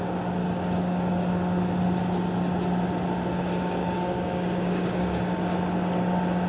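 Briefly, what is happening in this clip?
A steady low mechanical hum holding one constant pitch, with a fainter higher drone above it, unchanging throughout.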